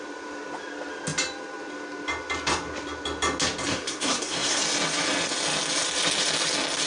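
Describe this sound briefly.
Stick (MMA) welding arc crackling and hissing as a UONI-13/55 electrode is run on rusty steel on a DEKO 200 inverter welder.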